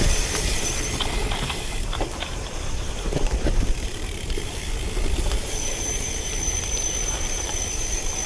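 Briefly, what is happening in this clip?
Gravel bike ridden fast on a dirt forest trail: a continuous rumble of tyres on dirt and air rushing past.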